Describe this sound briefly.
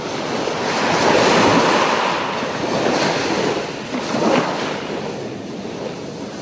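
Ocean waves washing on a shore, swelling and falling back in slow surges.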